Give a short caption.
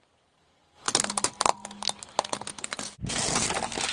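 A car tyre rolling slowly over and crushing small objects on pavement: dense crackling, cracking and crunching as they break apart.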